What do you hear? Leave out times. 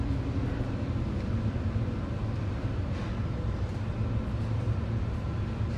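Steady low rumble aboard a container ship ploughing through storm seas: wind and breaking water around the vessel, with a faint steady high tone over it.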